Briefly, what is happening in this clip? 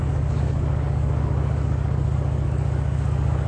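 2010 Harley-Davidson Electra Glide Ultra Classic's V-twin engine running at a steady pitch while the bike is ridden, with a steady rushing noise over it.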